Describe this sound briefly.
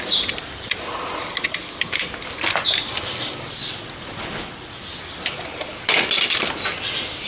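Scattered light clicks and clinks of hands working a welding cable end and a utility knife.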